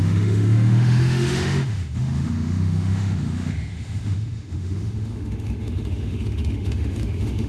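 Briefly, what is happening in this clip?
Mud-racing trucks' engines revving hard down the mud track, the pitch climbing and falling back as each truck pulls through. It comes as several short runs, one after another, with abrupt cuts between them.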